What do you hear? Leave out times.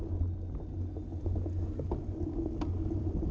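Steady low rumble of wind and tyre noise on a road bike's mounted camera microphone while riding at race speed in a pack, with scattered light clicks.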